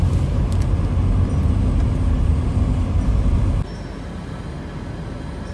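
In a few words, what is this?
car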